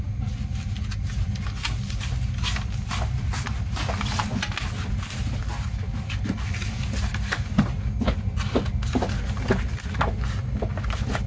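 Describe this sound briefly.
Hands handling a CD's plastic jewel case, photo card and paper booklet: scattered clicks and taps of plastic and the rustle of paper as the booklet is unfolded, over a steady low rumble.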